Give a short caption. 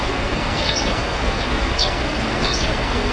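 Steady rushing of a waterfall.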